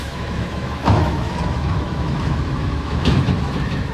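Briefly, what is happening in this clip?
A McNeilus ZR automated side-loader garbage truck works a curbside cart: its diesel engine runs steadily while the lifting arm raises the cart and dumps it into the hopper.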